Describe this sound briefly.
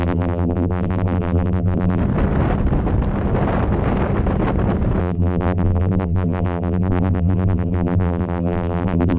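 Heavy wind buffeting the microphone of a camera on a motorcycle at road speed, with the motorcycle's engine humming at a steady pitch underneath.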